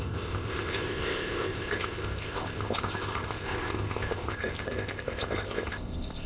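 Water poured in a steady stream into a glass beaker of crushed IC chips, filling it for a nitric acid wash that strips the base metals; the pour stops abruptly shortly before the end.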